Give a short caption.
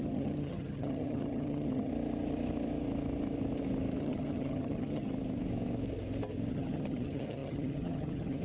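KTM 1190 Adventure R's V-twin engine pulling up a loose gravel climb. Its note rises and falls as the throttle is rolled on to keep the rear tyre from spinning out, with gravel crunching under the tyres and wind on the microphone.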